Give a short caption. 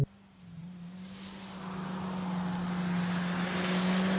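Rally cars driven flat out on gravel roads, their engines at high revs. The engine note drops and climbs again and again as the cars shift gear, lift off and accelerate through corners. The sound changes abruptly several times as one clip of a car cuts to the next.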